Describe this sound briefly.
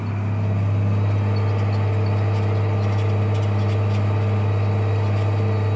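Tractor engine running steadily under load, heard inside the cab while pulling a reversible plough through the field.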